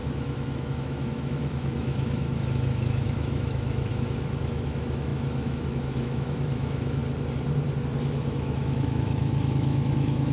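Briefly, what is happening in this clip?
Tortoiseshell mother cat purring steadily and loudly, close to the microphone, as her kittens nurse.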